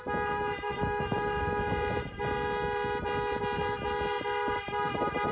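Car horn held down in long honks, two notes sounding together, with brief breaks about a third of a second and two seconds in.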